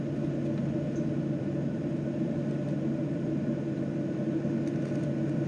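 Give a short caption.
Cabin sound of a Boeing 737-700's CFM56-7B jet engines running steadily at low taxi power: a constant, unchanging hum with a thin steady whine above it.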